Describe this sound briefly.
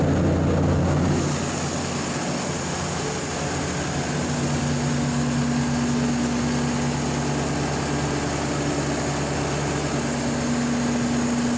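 Mitsubishi S12A2 V12 diesel engine of a Kohler 760 kW standby generator set running steadily at governed speed.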